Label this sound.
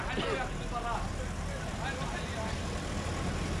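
truck engine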